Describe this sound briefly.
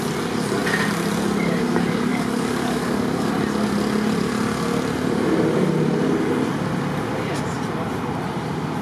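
Street ambience: car traffic running along the road, with indistinct talking that never forms clear words.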